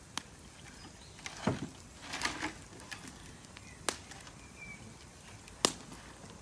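Split firewood logs knocking and clattering as they are handled and stacked on a woodpile: a few sharp wooden knocks, with a longer clatter and rustle about one to two seconds in.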